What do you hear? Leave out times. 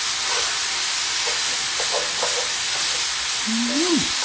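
Ground beef and chorizo sizzling as they brown in a skillet, with a fork scraping and stirring through the meat in the pan.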